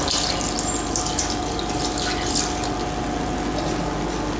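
Thin coconut milk being poured into a hot pan of sautéed chicken: a steady pouring sound of liquid filling the pan, with a few faint light ticks in the first few seconds.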